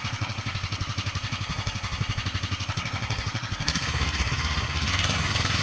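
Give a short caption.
Grillo G110 walk-behind tractor engine running steadily.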